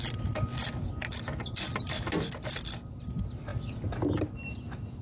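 Ratchet and spark-plug socket clicking in short irregular strokes as a tight spark plug is worked loose. The clicks gather in the first three seconds, then it goes quieter, with one sharp knock about four seconds in.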